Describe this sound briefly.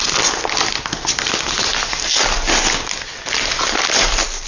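Yellow padded paper mailer being handled, torn open and unpacked.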